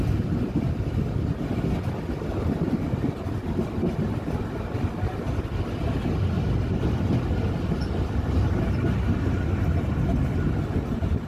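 A moving train's running noise: a steady low rumble from the wheels on the rails, with irregular rattles and knocks.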